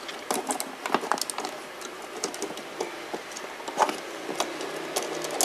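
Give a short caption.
Plastic model-kit parts of a Gundam Seven Sword figure clicking and tapping against each other in the hands as parts are separated and fitted.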